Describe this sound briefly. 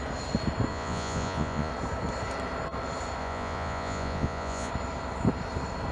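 G class diesel-electric locomotive running as it slowly tows a train of wagons, the wagons rolling with scattered clunks and knocks. Several thin high tones whine steadily over a low rumble, drifting slightly in pitch.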